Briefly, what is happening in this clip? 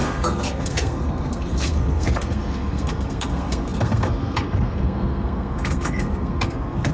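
A boat's motor running with a steady low rumble, with scattered knocks and clatters from the hull and fittings.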